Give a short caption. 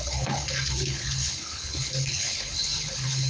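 Kittens wrestling in a cardboard box: their claws scratch and scrabble on the cardboard in quick irregular clicks and scrapes.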